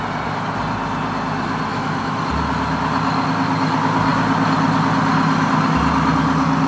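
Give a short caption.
Antique fire engines running steadily at idle.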